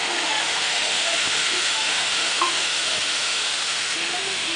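Wet ground spice paste (ginger, garlic, cumin and chilli masala) sizzling steadily in hot oil with fried onions in a kadai, just after being tipped in.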